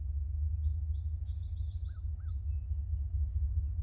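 Low rumble of a distant approaching freight train's diesel locomotives, growing gradually louder. Small birds chirp over it, a quick run of short notes starting about a second in.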